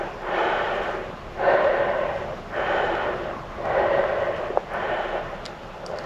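A person breathing close to the microphone: a regular series of faint breaths, about one a second.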